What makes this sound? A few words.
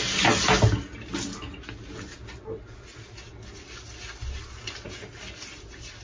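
water tap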